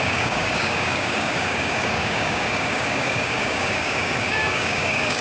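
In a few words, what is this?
traffic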